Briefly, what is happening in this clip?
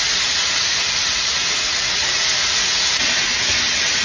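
Bacon strips sizzling on a hot electric griddle.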